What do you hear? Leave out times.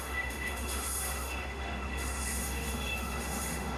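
Metra bilevel commuter train standing at the platform: a steady low hum with several constant high-pitched whines over it.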